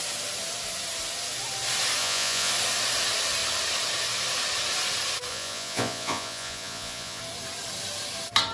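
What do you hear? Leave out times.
Food sizzling in a hot brass pan.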